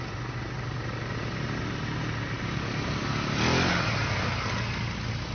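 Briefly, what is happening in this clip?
Small ATV engine running steadily while riding, its revs rising and falling several times.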